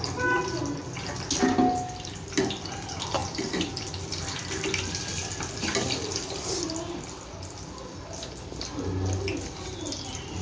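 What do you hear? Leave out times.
Hot oil sizzling with many small pops as battered eggs for egg bajji deep-fry in a pan.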